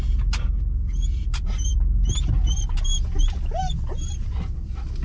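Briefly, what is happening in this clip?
Dog whining in the pickup's cab.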